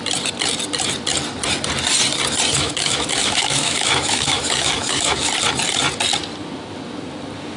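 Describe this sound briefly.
Hand whisk stirring thick cream cheese batter in a glass bowl: fast, irregular clicking and scraping of the wires against the glass.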